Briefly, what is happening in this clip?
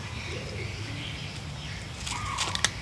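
Cat eating dry kibble, crunching with sharp irregular clicks. Birds call repeatedly in the background.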